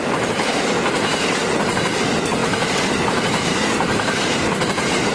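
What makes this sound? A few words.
freight train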